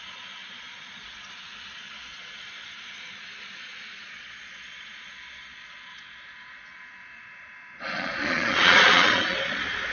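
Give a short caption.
Freight train with a Medway electric locomotive and car-carrier wagons at a station: a steady electric whine of several even tones over a soft rolling hiss.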